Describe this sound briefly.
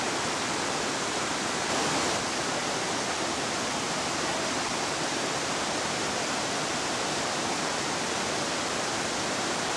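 Large waterfall pouring down a tall rock cliff: a loud, steady rush of falling water.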